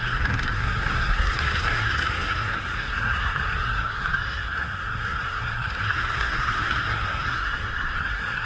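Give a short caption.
Wind rushing over a parachutist's helmet-camera microphone during a descent under an open canopy: a steady rush with an uneven low rumble.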